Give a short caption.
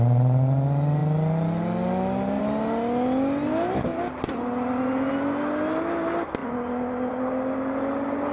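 Turbocharged V6 of a heavily modified Audi S4 B5 accelerating flat out from a rolling start.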